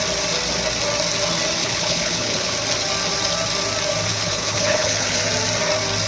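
Water pouring and splashing down over a gas grill and onto concrete, over a steady hum.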